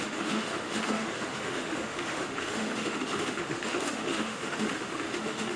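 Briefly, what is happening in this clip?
Steady rain: an even hiss of falling water with many individual drops ticking sharply within it.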